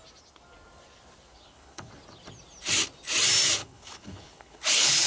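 Cordless drill driving a wood screw through an OSB board into a timber beam: quiet at first, then a few short bursts of the drill and a longer steady run about four and a half seconds in.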